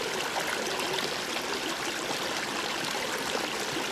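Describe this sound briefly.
Small mountain brook spilling in a little cascade over a rock step into a shallow pool: a steady babbling rush of water.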